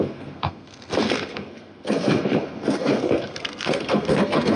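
Fireworks going off: a sharp bang about half a second in, then dense crackling and popping from about one and a half seconds in.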